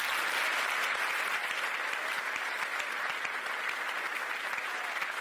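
Audience applause, many hands clapping. It breaks out sharply right after the speaker's name is announced and holds steady and loud.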